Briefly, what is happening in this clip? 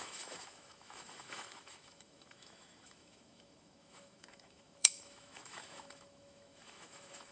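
Dry leaves rustling and crunching underfoot while a backpack is lifted and swung on, with pack fabric and straps shuffling.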